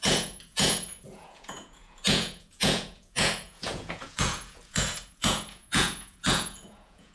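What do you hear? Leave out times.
A hammer striking a steel chisel against brick and mortar, chipping away broken brickwork at a wall corner.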